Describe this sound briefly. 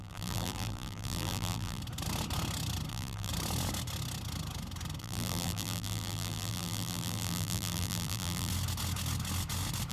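A Ram pickup's Cummins turbo-diesel cold-starting.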